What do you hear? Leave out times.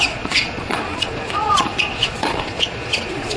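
Tennis balls struck by rackets and bouncing on the court: a string of sharp pops.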